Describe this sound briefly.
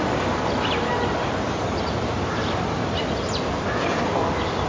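Outdoor park ambience.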